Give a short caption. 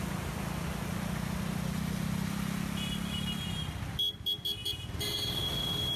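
Steady rush of floodwater pouring across a road.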